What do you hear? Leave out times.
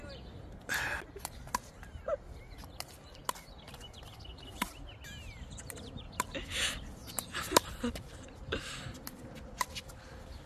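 Pickleball rally: sharp, irregular pops of carbon-fibre-faced paddles striking a perforated plastic ball, and the ball bouncing on the hard court. Brief voices come between the hits.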